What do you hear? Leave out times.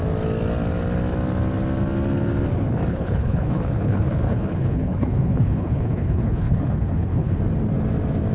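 Kawasaki Versys 650 parallel-twin engine through a Giannelli aftermarket exhaust, heard from the rider's seat at speed.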